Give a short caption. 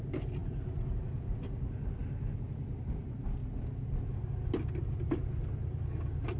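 1968 Plymouth GTX's 440 V8 idling steadily, heard from inside the cabin.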